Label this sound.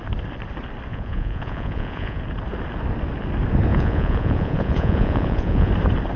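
mountain bike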